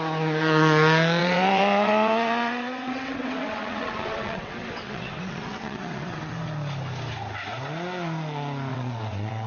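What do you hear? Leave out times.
Rally car engines revving hard through a hairpin, one car after another.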